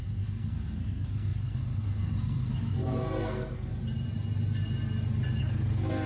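Diesel locomotive approaching a grade crossing, its deep engine rumble growing louder. It sounds its horn: a blast of about a second some three seconds in, then another starting near the end, the standard warning for the crossing.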